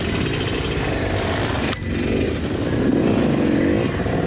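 Yamaha YZ125X single-cylinder two-stroke dirt bike engine running under load on the trail. It briefly drops off about two seconds in, then revs up and down.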